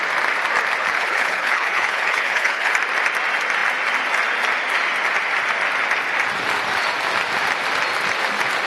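Large stadium crowd applauding, a dense, steady clatter of many hands clapping.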